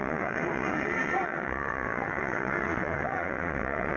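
Boxing crowd noise: many spectators shouting and chattering at once, a dense, steady din with single voices rising out of it now and then.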